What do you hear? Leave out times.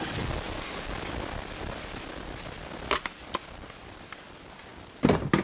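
Cordless power driver running in short bursts, backing screws out of a TV power-supply circuit board.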